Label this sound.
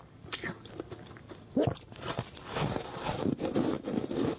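ice chewing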